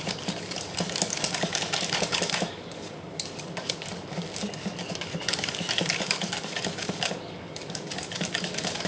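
Wire whisk beating a thick yoghurt mixture in a stainless steel bowl: a fast, even run of clicks and scrapes from the wires against the metal, with short lulls about three seconds in and again past seven seconds.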